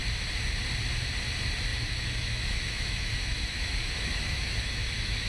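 Steady wind rushing over the microphone of a camera mounted on the hood of a Porsche 968 driving at speed, with a low rumble underneath.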